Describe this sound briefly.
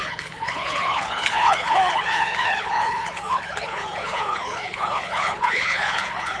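Spectators and players yelling and cheering.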